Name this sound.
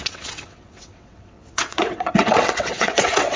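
plastic packaging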